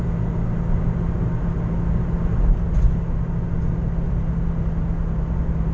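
Steady engine and road noise inside the cabin of a moving vehicle, with a constant low hum. A brief knock comes about two and a half seconds in.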